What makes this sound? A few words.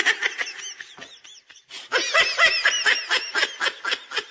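laughter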